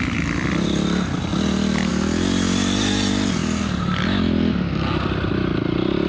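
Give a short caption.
A 2006 Honda CRF250R's single-cylinder four-stroke engine, heard close from on board while riding a motocross track. It revs up and drops back again and again as the throttle is opened and closed through corners and shifts.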